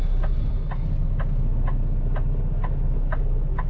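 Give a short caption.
Kenworth T680 semi-truck driving, its engine and road noise heard as a steady low rumble inside the cab.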